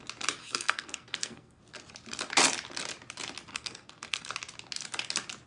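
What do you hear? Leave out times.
A foil blind-bag wrapper being crinkled and crumpled by hand as a toy figure is unwrapped.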